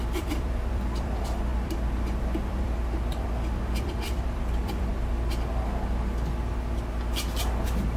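High-speed dental-style piercing handpiece cutting triangular openings through the thin wall of a hollowed maple vase: faint scratchy cutting with scattered light clicks, a few louder ones near the end, over a steady low hum.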